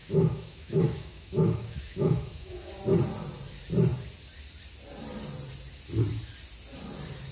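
Male lion grunting: a series of short, deep grunts about two-thirds of a second apart, spacing out and weakening, with a last single grunt near six and a half seconds in, the tail of a roaring bout. Steady high insect drone throughout.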